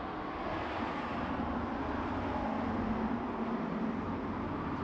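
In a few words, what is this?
traffic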